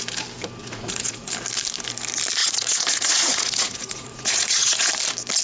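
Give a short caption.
Foil baseball card pack wrappers crinkling and rustling in repeated bursts as the packs are handled and opened, with short lulls between.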